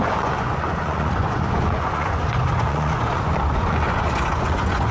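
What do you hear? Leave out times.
Toyota Tacoma pickup rolling slowly down a dirt track: a steady low rumble of the engine and tyres on packed dirt and small stones, with a few faint ticks of gravel and wind on the microphone.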